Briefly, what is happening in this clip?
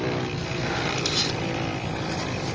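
Bloody Longinus Beyblade top spinning on a plastic stadium floor.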